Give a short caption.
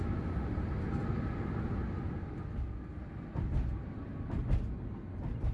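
Cabin noise inside a Toyota HiAce Premio shuttle van on a toll road: a steady rumble of tyres and engine.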